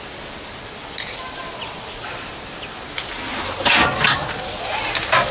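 Metal wood-burning stove being opened: a few sharp metal clanks in the last two and a half seconds, the loudest at the very end, briefly ringing.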